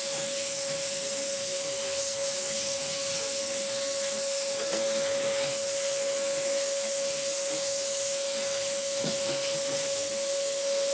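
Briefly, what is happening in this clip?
Sealey vacuum cleaner running steadily: a steady whine over a strong rush of air through its hose and nozzle as it sucks dust, with a few light taps of the nozzle against plastic.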